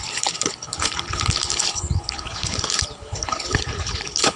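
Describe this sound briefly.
Thick wet mud squelching as hands dig and scoop through it: irregular wet sucking squelches and clicks.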